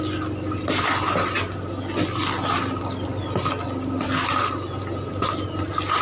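A spatula folding thick cake batter in a bowl: soft wet scraping with irregular light knocks against the bowl's side, over a faint steady hum.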